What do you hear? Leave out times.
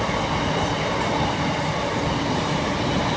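Locomotive-hauled freight train of tank wagons passing.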